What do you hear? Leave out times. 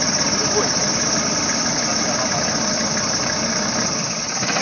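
Toyota Land Cruiser 70's engine running steadily at low revs while the truck sits stuck in the rut.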